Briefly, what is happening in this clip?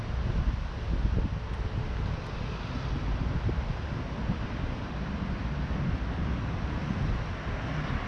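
Street traffic with wind buffeting the microphone.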